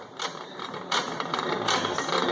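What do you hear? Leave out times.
5 HP Sattley single-cylinder hit-and-miss gas engine running.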